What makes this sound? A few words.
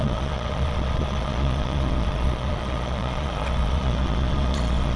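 engine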